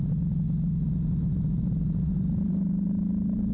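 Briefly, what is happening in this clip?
Ducati Panigale V4's V4 engine running at an even cruising pace, heard from the bike.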